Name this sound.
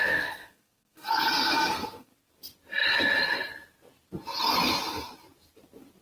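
breathing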